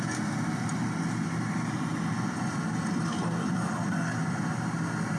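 A steady low mechanical hum of machinery running in the background, even in level throughout.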